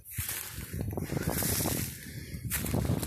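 Footsteps crunching through dry leaf litter and sticks: an irregular run of crackles and snaps that grows louder about half a second in.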